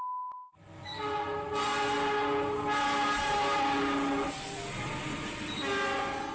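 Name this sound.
train horn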